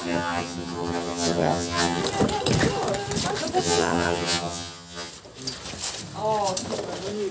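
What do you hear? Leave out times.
Indistinct voices of several people talking at a distance.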